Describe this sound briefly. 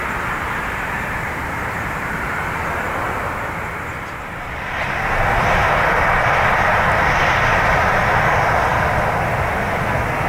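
Twin CFM56-7B24 turbofans of a Boeing 737-800 running and growing steadily louder, a spool-up toward takeoff thrust.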